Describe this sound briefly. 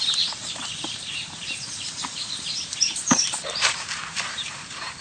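Jungle birds chirping and calling throughout.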